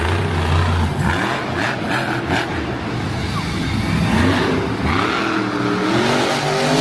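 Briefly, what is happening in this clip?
Monster truck engine revving, its pitch rising and falling repeatedly.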